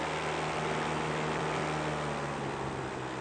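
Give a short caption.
Miniplane Top 80 paramotor's single-cylinder two-stroke engine and propeller running steadily in flight.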